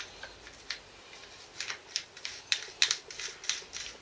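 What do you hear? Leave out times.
Gloved hands handling and cleaning a motorcycle front brake caliper: irregular small clicks, taps and scrapes of metal parts.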